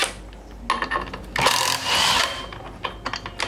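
Cordless impact driver hammering in short bursts on the centre nut of a washing-machine direct-drive motor's rotor. The longest and loudest burst comes about one and a half seconds in, with sharp metal clicks before it and a run of clicks near the end.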